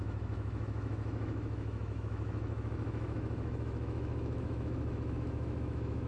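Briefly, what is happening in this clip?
Moto Guzzi V7 III Racer's air-cooled transverse V-twin running as the motorcycle climbs, heard from an onboard camera. The engine note rises slowly for most of the stretch.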